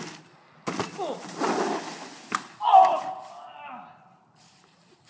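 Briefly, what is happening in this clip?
Mountain bike rolling and clattering over dry fallen leaves at a log.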